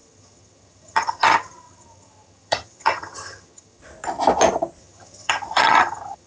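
Miniature ceramic pots, cups and saucers clinking and knocking as they are handled and set down on a table: about eight short knocks with pauses between them, one of them about one and a half seconds in ringing briefly.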